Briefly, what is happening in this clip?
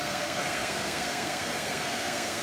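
Cast stretch film extrusion line running.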